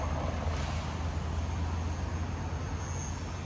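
Street traffic: a steady low engine drone over a wash of road noise.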